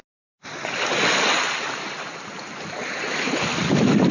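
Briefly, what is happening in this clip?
Wind gusting across a phone microphone.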